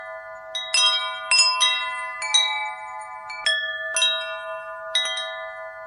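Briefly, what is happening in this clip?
Wind chime ringing: light, irregular strikes, each leaving several clear tones that ring on and overlap.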